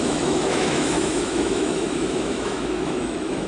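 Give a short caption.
Red-and-cream electric railcar running past on street track.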